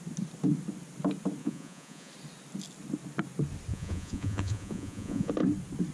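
Handling sounds in a plastic fishing kayak: scattered sharp clicks and knocks and short scuffs, with a low rumble joining in about three and a half seconds in.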